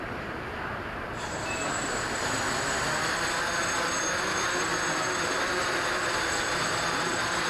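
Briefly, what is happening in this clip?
Three short high beeps.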